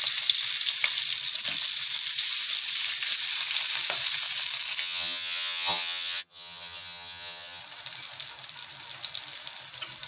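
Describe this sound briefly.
Masala-stuffed green chillies sizzling in hot oil in a metal frying pan, with a spatula scraping and turning them.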